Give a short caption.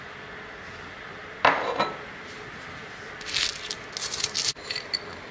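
Stone pestle working in a stone mortar (cobek and ulekan), crushing chilies, garlic and fried peanuts.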